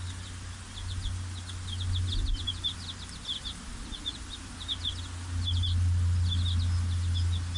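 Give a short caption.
Bantam chicks peeping in quick runs of short, high calls, with the Dutch bantam hen clucking now and then.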